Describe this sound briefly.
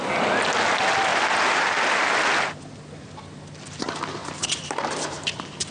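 Tennis on a hard court: racket-on-ball strikes and sneaker squeaks.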